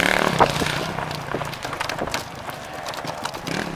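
Enduro dirt bike's engine fading quickly as it speeds away after passing close by, its rear tyre throwing up grass and soil. It is loud at first and dies down over about two seconds, leaving a faint noisy background with scattered small ticks.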